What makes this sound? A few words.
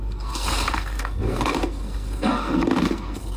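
ice chewing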